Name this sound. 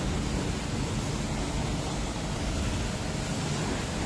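pressure washer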